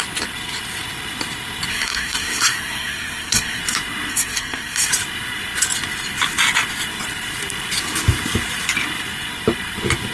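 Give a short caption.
Small 3D-printed plastic engine parts clicking and knocking as they are handled and pressed together by hand: irregular sharp little clicks, some louder snaps now and then.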